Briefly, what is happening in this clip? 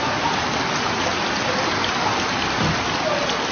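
Steady rain drumming on a ward's leaking roofing sheets, a dense even hiss with scattered drips.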